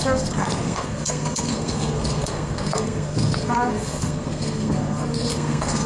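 Scattered sharp clicks of poker chips being handled and put down on the table, over a steady low hum and faint talk.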